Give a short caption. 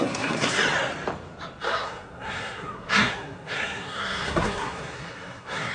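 A man breathing heavily in ragged gasps and pants, each breath a short rush of air.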